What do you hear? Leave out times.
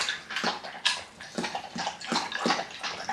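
Doberman lapping and slurping noodle soup from a glass bowl.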